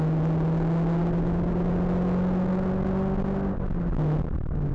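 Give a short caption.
Renault Clio 182's 2.0-litre four-cylinder engine, heard from inside the cabin, pulling hard under acceleration with its note climbing steadily through a long stretch.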